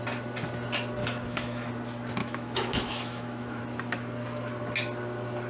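Scattered light clicks and knocks as a plastic squeeze bottle and a small saucepan on a gas stove are handled, over a steady low hum. The sharpest knocks come about three seconds in and about five seconds in.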